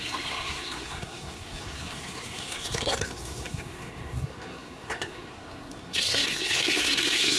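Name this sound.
pouring liquid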